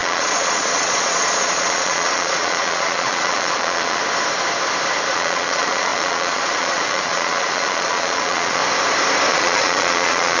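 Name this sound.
diesel locomotive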